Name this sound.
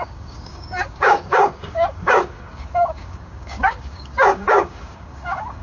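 chicken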